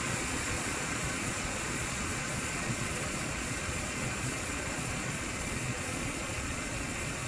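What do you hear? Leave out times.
Three 608 skateboard-style bearings spinning freely in Yardwerx Dab fidget spinners (a copper Dab with a 6-ball Bones Swiss bearing, a brass Dab with a Gold Line hybrid ceramic bearing and a steel Dab with a high-speed bearing), making a steady whir and hiss. The sound slowly fades as the spinners lose speed.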